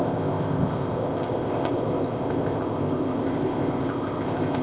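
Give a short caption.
Hy-rail pickup truck running on the rails, growing louder as it approaches.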